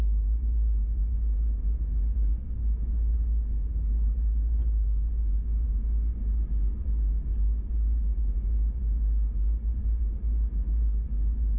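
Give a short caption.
Steady low rumble of an off-road vehicle driving along a muddy dirt trail, picked up by a camera mounted on its hood.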